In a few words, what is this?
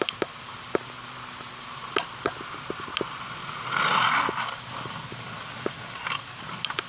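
longboard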